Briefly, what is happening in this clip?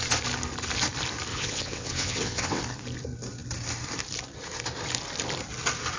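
Dry sand-cement and dirt chunks crumbled between the hands, gritty crumbs and powder pouring down onto a pile in a basin with a dense, continuous crackle of many small grains landing.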